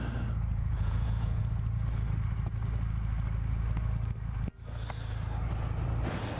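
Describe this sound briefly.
Motorcycle engine running steadily at an even pitch with no revving.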